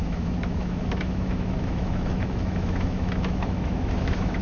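Large SUV's engine droning steadily, heard from inside the cabin, as it drives slowly over a rough dirt track, with scattered light clicks and rattles over a low rumble.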